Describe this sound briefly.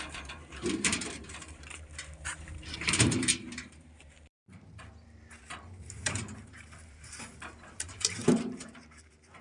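Heavy logs being dropped and shoved into a steel trailer bed: dull wooden thuds with scraping against the metal, about six in all, over a low steady hum.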